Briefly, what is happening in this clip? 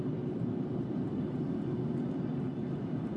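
Steady jet airliner cabin noise in flight, engines and rushing air heard from a window seat over the wing, as an even low rumble with a faint steady hum.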